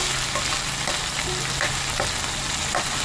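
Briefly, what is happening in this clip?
Minced pork, tomato and chili paste sizzling in a steel wok while a metal ladle stirs and scrapes through it, with sharp, irregular clinks of the ladle against the wok.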